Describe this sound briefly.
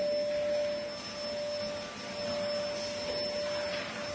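Vacuum cleaner motor running steadily with a constant whine.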